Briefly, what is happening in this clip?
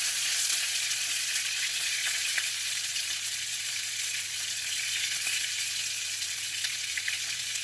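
Bacon-wrapped beef fillet steaks sizzling steadily in a very hot frying pan as they are seared hard on all sides.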